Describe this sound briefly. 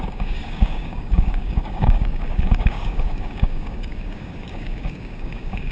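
Mountain bike riding down a dirt singletrack: irregular knocks and rattles as the bike jolts over bumps, over a steady low rumble of tyres and wind.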